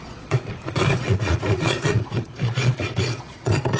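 Farrier's hoof rasp filing a horse's hoof wall around the nail ends in repeated rough strokes, about two a second.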